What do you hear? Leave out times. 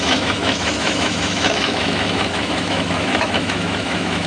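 Motor-driven meat grinder running steadily with a constant hum, grinding ice cream through its auger and plate.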